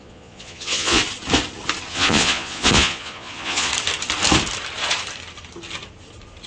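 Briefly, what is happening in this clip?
Clear plastic shrink-wrap film crinkling and rustling in irregular bursts as it is pulled and smoothed over a large glass-fronted picture frame, with a few sharp knocks.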